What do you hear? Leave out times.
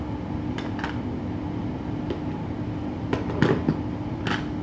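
Steady hum of a room fan, with a few light clicks and taps from makeup tools being handled.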